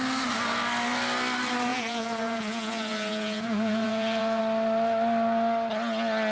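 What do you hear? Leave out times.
Renault Clio 2 rally car's engine at full effort on a stage, revs rising and dropping through gear changes.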